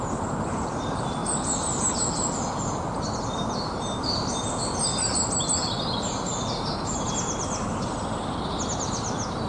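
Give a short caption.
Several small songbirds singing and twittering in short, varied high phrases over a steady low background hum.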